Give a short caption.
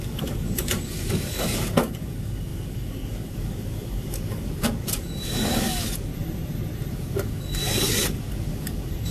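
Steady low rumble of mechanical-room equipment, with scattered scraping and tool-handling noises from work on a pneumatic receiver controller in a control panel.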